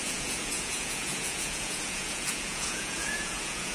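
Steady, even hiss of background noise, with one faint click about two and a half seconds in.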